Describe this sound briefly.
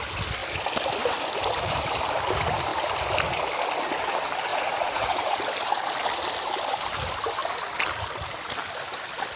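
Shallow stream water running over rocks.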